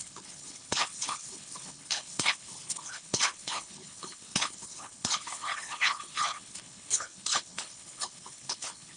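Diced vegetables sizzling in hot oil in a wok while a spatula stirs them, with a steady hiss and irregular sharp clicks and scrapes of the spatula against the pan.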